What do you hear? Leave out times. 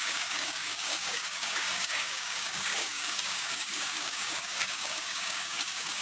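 Rain falling steadily, an even hiss of drops on leaves and wet ground.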